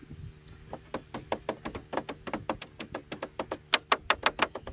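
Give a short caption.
Hammer driving nails into a pine stud frame.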